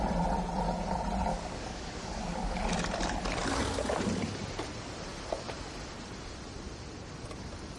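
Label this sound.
water pipes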